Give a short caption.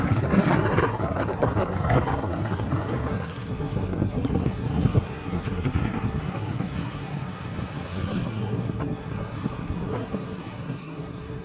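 Road traffic going past on a city bridge, with wind buffeting the microphone.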